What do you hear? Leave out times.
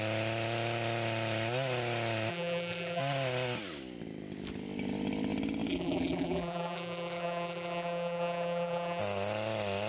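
Petrol pole saw (long-reach pruning chainsaw) with a small gasoline engine and chain bar, cutting branches.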